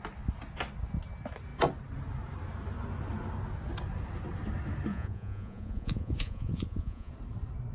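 Metal hand tools clinking as vise grips are picked up, then scraping and clicking as a seized, snapped-off deck stud is worked out of the wood, over a low rumble. The loudest click comes about one and a half seconds in.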